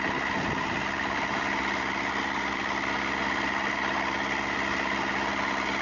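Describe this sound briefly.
Engine of an irrigation motor pump running steadily, with the hiss of water spraying from large gun sprinklers.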